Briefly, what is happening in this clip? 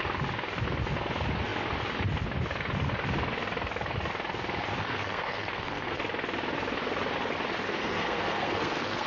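Helicopter flying in close and landing on an offshore platform helideck.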